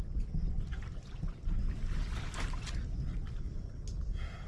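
Shallow estuary water splashing and sloshing as a person wades and pulls a wire crab pot up to check it, with a splash right at the start and irregular sloshes after. A low rumble of wind on the microphone runs under it.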